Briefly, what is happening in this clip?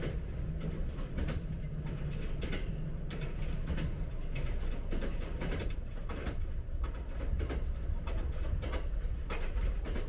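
Ride noise inside a moving electric train carriage: a steady low rumble with frequent irregular clicks and rattles from the wheels and car body.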